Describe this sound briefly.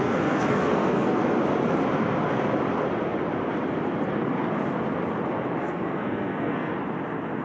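Aermacchi MB-339 jets of the Frecce Tricolori flying past with a loud jet roar.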